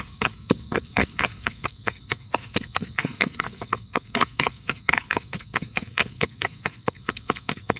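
Stone pestle pounding in a stone mortar: a fast, even run of sharp knocks, about five a second, as garlic, herbs and chili are crushed into chimichurri.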